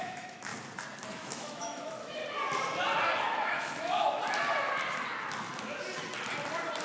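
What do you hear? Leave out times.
A basketball bouncing on a gym floor while players run and spectators talk and call out.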